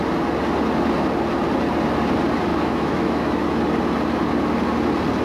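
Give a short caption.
Tractor-driven wheat thresher running steadily and loudly, with threshed grain pouring out of its outlet chute.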